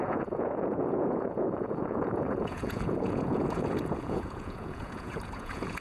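Wind buffeting the microphone over sea water sloshing and splashing against a concrete breakwater.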